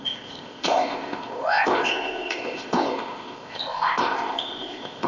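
Tennis rally on a hard court: a serve and four more racket strikes on the ball, about one a second, with a player's grunt on every other shot and short squeaks of shoes on the court.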